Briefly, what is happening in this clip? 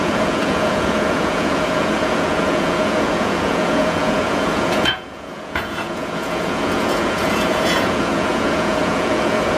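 Electric arc welding on a metal go-kart frame part.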